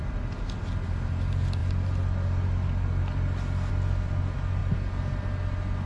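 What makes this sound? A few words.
machine hum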